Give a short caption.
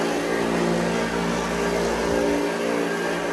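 Hoover Junior Exclusive U1206 upright vacuum cleaner running as it is pushed across carpet: a steady motor whine over a constant rush of air.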